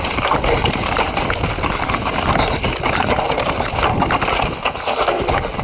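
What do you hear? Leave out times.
Cube Stereo 150 full-suspension mountain bike riding down rocky singletrack: tyres rolling over loose stones and dry leaves, with a constant run of knocks and rattles from the bike, and wind noise on the camera microphone.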